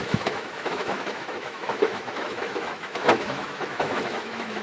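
Steady background noise inside a car cabin, broken by a few sharp knocks or clicks.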